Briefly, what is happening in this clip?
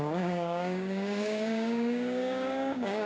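Rally car engines driven hard up a twisty tarmac stage, the engine note rising through the revs and dropping over and over at gear changes and lifts.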